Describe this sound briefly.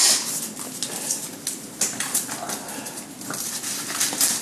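Packaging being unpacked: rustling and scraping of a soft protective sleeve and cardboard box.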